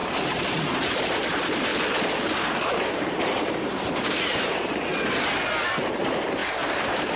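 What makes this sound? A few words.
gunfire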